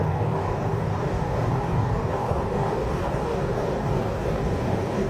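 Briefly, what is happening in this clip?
Audi A5's engine heard from inside the cabin, running at high revs under hard acceleration, with steady road and wind noise.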